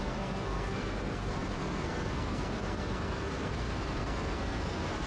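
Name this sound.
river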